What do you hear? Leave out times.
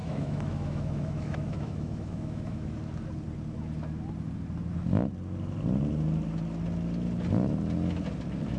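Vintage Alvis car engines running at idle.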